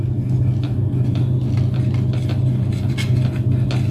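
Soft homemade cheese being grated on a flat stainless-steel rasp grater, with short, irregular scraping strokes a few times a second. A steady low hum runs underneath.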